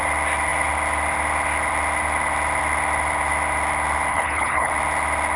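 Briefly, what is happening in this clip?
Light aircraft's piston engine and propeller running steadily in flight, heard from inside the cockpit as an even, unchanging drone.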